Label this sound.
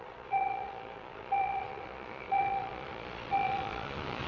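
level crossing bell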